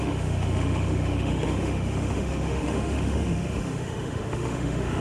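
Motorcycle engine running steadily while riding along, a low drone with road and wind noise over it, easing off briefly about four seconds in and then picking up again.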